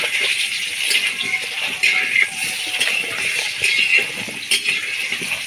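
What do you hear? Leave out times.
Wet, squelching sound of a hand kneading and turning raw duck meat with oily ground-spice paste in a steel bowl, going on irregularly, with a few sharp clicks along the way.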